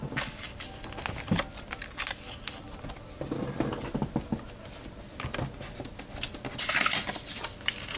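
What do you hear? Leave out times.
Trading cards and clear plastic binder sleeve pages being handled.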